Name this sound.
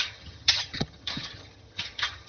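footsteps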